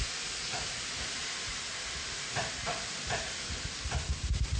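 Steady faint hiss, a few short faint squeaks in the middle, and low rumbling bumps near the end, typical of a handheld camera being moved.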